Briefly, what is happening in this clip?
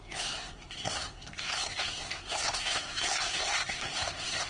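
Sugar, brown sugar and cinnamon being mixed by hand in a clear plastic bowl: irregular gritty rustling and scraping strokes.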